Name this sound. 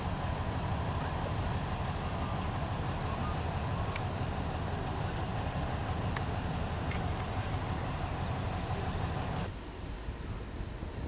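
railbus engine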